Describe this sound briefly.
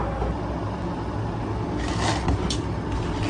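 Kitchen clatter: utensils and dishes knocking, with many sharp clicks over a steady noise.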